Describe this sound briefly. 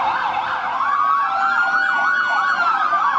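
Several fire apparatus sirens sounding at once: slow rising and falling wails overlap with fast repeating yelps.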